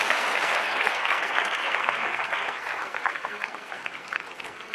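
Audience applauding, loud at first, then thinning out over the last two seconds into scattered separate claps.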